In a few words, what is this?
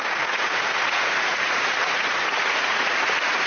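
applause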